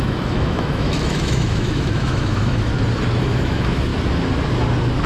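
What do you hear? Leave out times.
Steady road traffic noise of cars running on the street below, mostly low-pitched and even, with no single event standing out.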